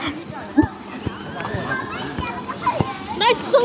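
Children's voices calling and shouting from a distance during outdoor play, with a nearer voice near the end and a few soft knocks.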